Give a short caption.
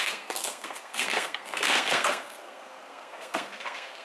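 Large bag of dry dog food rustling as it is handled, and dry kibble pouring and rattling into a plastic canister, on and off with many small clicks.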